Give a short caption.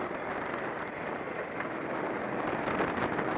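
Kart engine running at racing speed, its pitch rising and falling repeatedly as the kart speeds up and slows through the corners, over a steady noisy rush.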